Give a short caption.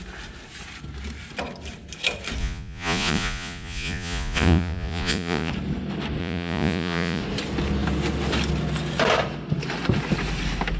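Scattered metallic clanks and knocks of hand tools and exhaust parts being handled while reinstalling a truck's DPF.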